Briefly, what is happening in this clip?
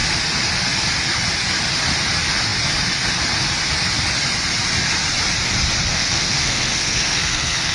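Waterfall: a steady rush of water falling onto rock and splashing into a pool.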